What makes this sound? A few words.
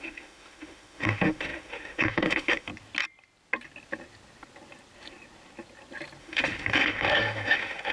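water splashing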